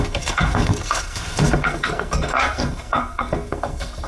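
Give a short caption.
Irregular clicks, knocks and rattles of a mobility scooter's control box and its wiring plugs being handled and slid into place in the scooter's frame.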